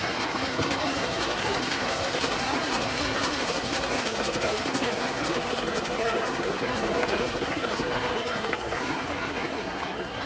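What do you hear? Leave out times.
A line of Shay geared steam locomotives passing slowly, with a steady clatter of running gear and wheels clicking over the rails.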